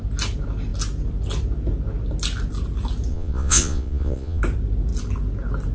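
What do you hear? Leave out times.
A person chewing a hand-eaten meal of rice, pork chop and eggplant close to the microphone: many short wet clicks and smacks of the mouth over a steady low hum, with one louder click late on.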